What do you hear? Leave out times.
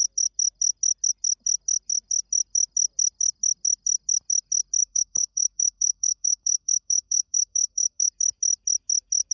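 Cricket chirping at night.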